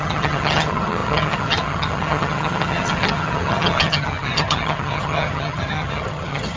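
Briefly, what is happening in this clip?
A tractor's diesel engine running steadily, its note changing a couple of times.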